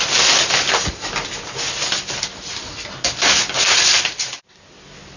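Paper pattern pieces rustling as hands lift and move them on a table, in two spells of rustling, the second about three seconds in; the sound cuts off abruptly near the end.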